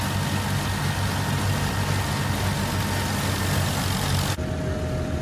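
Farmall tractor engine running steadily while belt-driving a threshing machine, with the thresher's working noise mixed in. About four seconds in, the sound cuts abruptly to another engine running with a steady high whine.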